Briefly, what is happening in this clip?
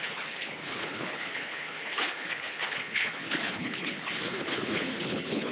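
Komatsu PC390 demolition excavator's grapple tearing into a brick wall: masonry cracking and debris clattering down in a continuous rattle that swells and eases in waves.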